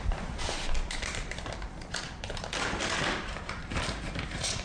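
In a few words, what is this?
plastic bag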